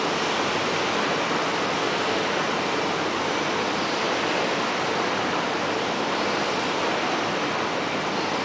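Steady, even rushing noise of machinery running in a large factory hall, with no distinct strokes or rhythm.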